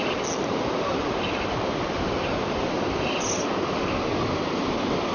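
Shallow river rapids running over rocks, a steady rush of water. Two brief high hisses sound over it, about half a second and three and a half seconds in.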